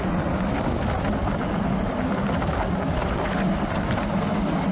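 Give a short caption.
Railcart engine running steadily as the cart travels along the rails, an unbroken hum with a steady low drone and noise over it.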